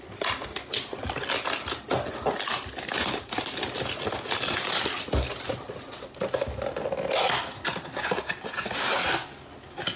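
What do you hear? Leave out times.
Plastic shrink-wrap being torn off a Topps Chrome Update mega box and crinkled by hand, with irregular crackles and clicks.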